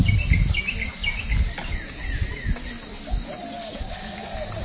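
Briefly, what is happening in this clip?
Steady chorus of crickets and other insects, with birds chirping.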